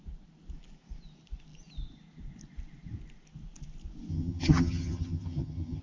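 Handling noise on a fishing paddleboard: soft, irregular bumps and water sloshing against the board, with one sharp knock about four and a half seconds in, the loudest sound.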